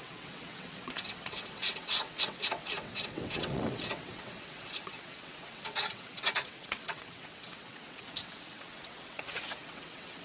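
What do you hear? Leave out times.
A socket ratchet clicking in runs of quick strokes with pauses between, as bolts are turned on the underside of a steel hitch-mounted scooter rack.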